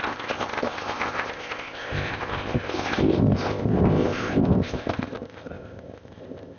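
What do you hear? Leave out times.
Ice hockey skates scraping and hockey sticks clacking on an outdoor ice rink, with many short sharp knocks.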